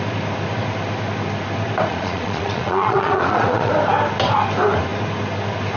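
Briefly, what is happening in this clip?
Utensils knocking and scraping in a stainless steel frying pan as marinated chicken pieces are tipped in and stirred into fried onions and spices.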